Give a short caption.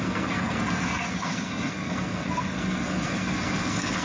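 Takeuchi TB2150R compact excavator's diesel engine running steadily, while broken concrete rattles and clatters as it is shaken out through its skeleton bucket and pours to the ground.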